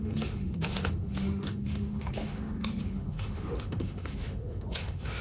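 A person chewing and biting a KFC fried-chicken meal close to the microphone, with soft irregular clicks and crunches of mouth sounds. A faint steady low hum runs underneath.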